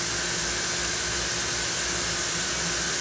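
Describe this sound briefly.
Steady, even background hiss of room noise, with a faint low hum under it.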